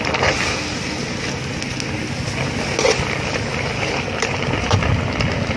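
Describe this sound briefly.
Soup simmering in a steel wok over a wood fire.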